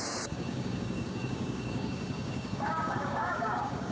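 A steady rush of floodwater and rain running across a street, recorded on a phone. A person's voice is heard briefly near the end.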